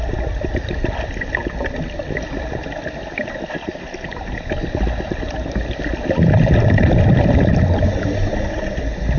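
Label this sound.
scuba bubbles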